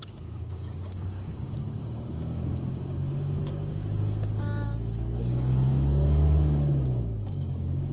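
Car engine and road noise heard from inside the moving car's cabin; the engine note rises and gets louder about five to six seconds in, then settles back. A short high voice sounds briefly about halfway through.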